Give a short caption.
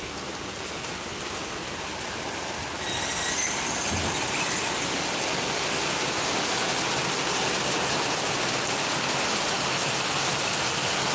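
Steady rain falling on wet paving.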